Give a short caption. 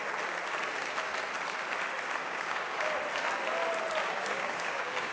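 Audience applauding steadily, with voices calling out from the crowd now and then.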